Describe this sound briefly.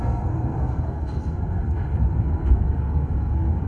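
Steady low rumble of an E7/W7-series Shinkansen train running, heard inside the passenger car.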